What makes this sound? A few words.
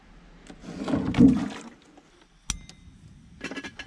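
kettle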